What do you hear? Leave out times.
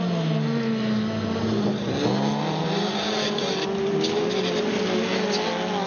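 Autocross race cars' engines revving hard on a dirt track. The engine note climbs and drops again and again, with several deep dips before it rises again.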